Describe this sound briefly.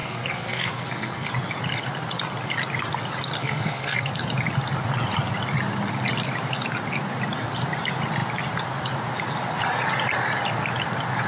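Water trickling and pouring steadily, with many faint high ticks scattered over it.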